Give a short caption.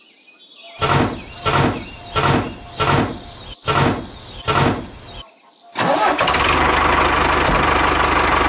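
Small wooden strips set down one after another on a toy trailer bed, about six sharp knocks.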